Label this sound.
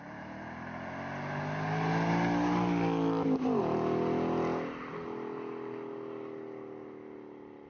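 car exhaust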